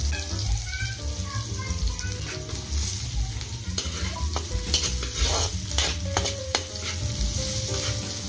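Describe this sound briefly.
Sliced red onions and garlic sizzling in oil in a large steel wok, stirred with a metal spatula that scrapes and clicks against the pan.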